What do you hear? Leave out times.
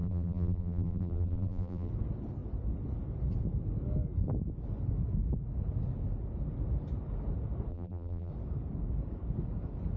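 Wind buffeting the microphone over the steady low drone of a motor cruiser's engine running under way.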